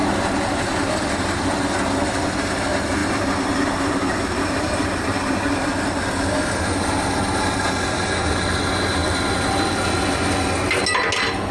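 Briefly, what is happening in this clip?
DoAll C-4 horizontal band saw running steadily on its 1.5 hp three-phase motor, the blade cutting through square steel tubing clamped in the vise.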